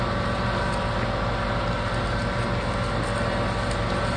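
Steady mechanical hum at a constant pitch, unchanging throughout.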